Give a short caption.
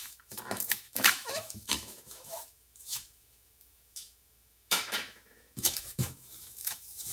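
Cardboard box being opened by hand: a knife slitting the top seam, the flaps pulled back and the contents handled, heard as a long run of irregular scrapes, rips and clicks.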